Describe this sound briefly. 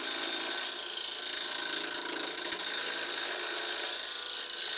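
Wood lathe spinning a hickory handle while a hand-held turning chisel shaves it: a loud, steady rasping hiss of wood being cut over the hum of the running lathe.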